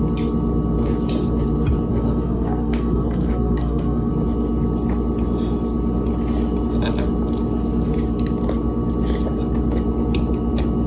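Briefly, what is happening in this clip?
Close-up chewing and mouth sounds of someone eating a hot dog and rice: soft wet clicks and smacks.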